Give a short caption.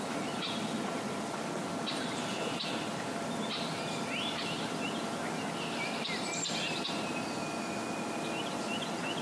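Outdoor birdsong: assorted short chirps and calls from several birds.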